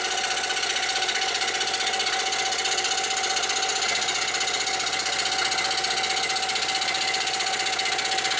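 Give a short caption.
Excalibur scroll saw running steadily, its number 3 blade cutting through MDF.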